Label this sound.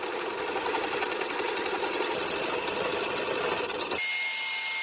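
belt sander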